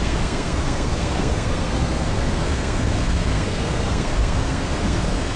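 Steady, even hiss of recording background noise, with no other distinct sound.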